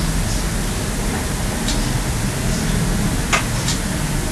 Room Ambience
Ambience, Bedroom, Indoors, Room